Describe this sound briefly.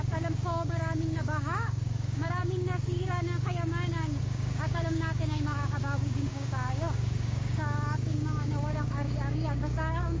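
A small vehicle engine, motorcycle-type, running steadily with a low hum, and a high-pitched voice going on over it throughout.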